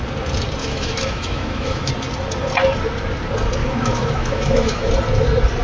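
Low rumble of a vehicle on the road heard from inside the cab, with faint scattered ticks and one sharper click about two and a half seconds in.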